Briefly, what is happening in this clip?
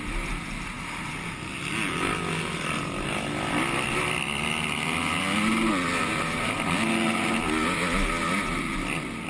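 Motocross bike engine, heard from the rider's helmet camera, revving up and dropping back over and over as the rider accelerates and shuts off along the track.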